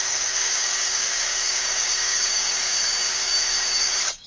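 Power drill spinning a round chainsaw file against a chainsaw chain's cutter tooth, a steady whine over a hiss as the file sharpens the tooth. It stops suddenly near the end.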